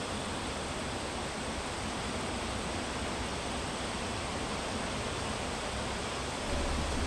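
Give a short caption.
Steady rushing noise with no pitch.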